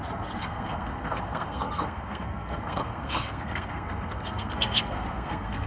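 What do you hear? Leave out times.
A flock of waterfowl on a lake, with ducks quacking off and on and other short bird calls mixed in, over a steady background hiss.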